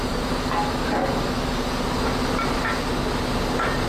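Heavy-haul truck's diesel engine running steadily at low speed, with a few brief knocks from the trailer rig.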